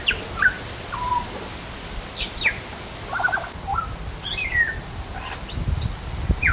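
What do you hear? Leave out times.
Pied butcherbird singing: a loose series of short clear whistled notes that slide up and down in pitch, coming in runs with short pauses between.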